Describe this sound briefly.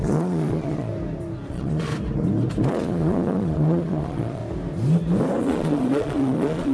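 Porsche 993 Carrera RS's air-cooled flat-six running and being revved again and again, its pitch rising and falling with each blip.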